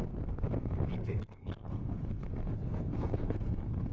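Car driving on a rough dirt road, heard from inside the cabin: a loud, continuous low rumble with many short knocks and rattles from the bumpy surface.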